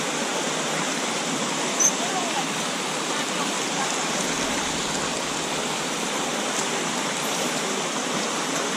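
Creek water running steadily over rocks in a shallow riffle, a continuous even rushing hiss.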